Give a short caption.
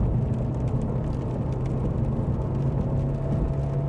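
Vauxhall Corsa driving on a wet road in the rain: a steady engine hum that shifts in pitch a few times as engine speed changes, under a constant hiss of tyres on wet tarmac and rain.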